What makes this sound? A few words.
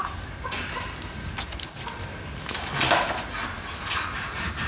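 bird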